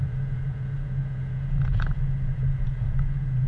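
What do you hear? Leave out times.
Car driving on wet road, heard from inside the cabin: a steady low rumble of engine and tyres.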